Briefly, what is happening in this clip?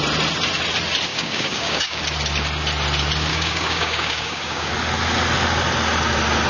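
John Deere tractor's diesel engine running steadily.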